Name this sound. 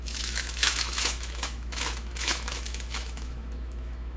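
foil wrapper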